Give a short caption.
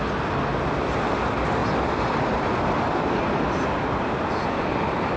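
Steady outdoor background noise: an even rushing hiss with no distinct events.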